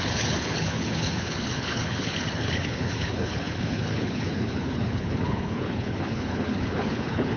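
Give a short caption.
BNSF double-stack intermodal train rolling past close by, a steady rumble and clatter of wheels over the rail joints.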